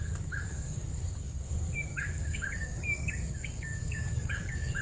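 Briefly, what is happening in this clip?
Small birds chirping in quick runs of short falling notes over a steady high insect drone.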